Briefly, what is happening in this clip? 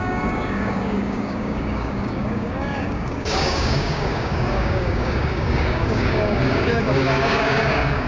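City street ambience: steady traffic noise with people talking in the background.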